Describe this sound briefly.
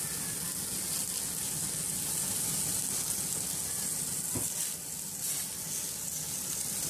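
Steak sizzling on a flame grill's grate, fat spitting into the flames, over a steady low hum.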